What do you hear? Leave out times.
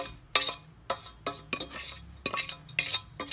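Metal cooking pot clinking and scraping as leftover undissolved rock salt is scraped out of it into a plastic container of brine and duck eggs.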